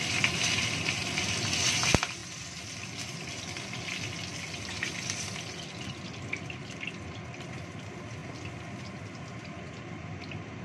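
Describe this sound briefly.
Pieces of shark frying in hot oil in a wok, a steady sizzle with light knocks as a wooden spatula turns them.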